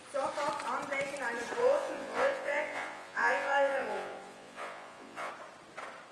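A horse's hoofbeats on the sand footing of an indoor riding arena, an even stride rhythm of soft strikes about every half second that is clearest in the second half. A person's voice sounds over it in the first half.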